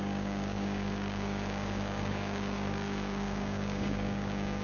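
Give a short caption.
Steady electrical mains hum, a low buzz with several overtones.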